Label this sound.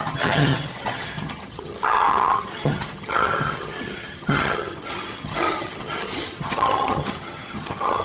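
breathing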